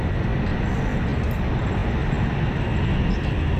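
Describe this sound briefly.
Steady wind rumble on the microphone mixed with engine and tyre noise from riding along a road among motorbikes.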